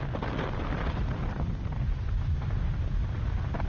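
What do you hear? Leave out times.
Skis scraping and hissing on snow through a series of turns, each turn a swelling hiss. A steady low wind rumble on the microphone runs underneath.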